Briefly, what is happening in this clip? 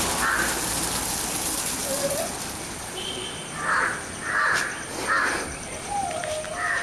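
Crows cawing repeatedly.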